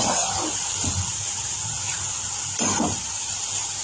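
A steel spatula clinks against the frying pan and strainer while fried soya balls are lifted out of hot oil. There is a pair of sharp clinks at the start and another pair about three seconds in, over a faint steady hiss of the frying oil.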